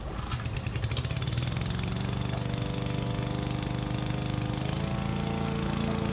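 Honda self-propelled lawn mower's engine running, with a quick rattle about half a second in; its note then rises over a few seconds as it comes up to speed and holds steady.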